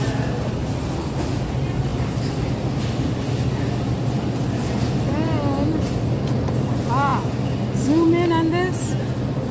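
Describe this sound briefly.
Steady low hum of a supermarket's refrigerated produce cases under a constant background noise.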